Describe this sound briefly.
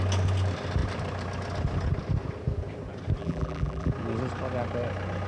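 A crane tow truck's engine runs steadily with a low hum while the truck hoists a car on chains.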